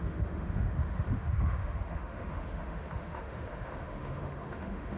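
Wind rushing over the microphone of a camera on a moving bicycle: a rumbling noise that is gustier for the first two seconds, then steadier.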